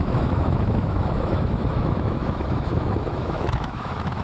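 Steady low rumble of a moving vehicle with wind buffeting the microphone.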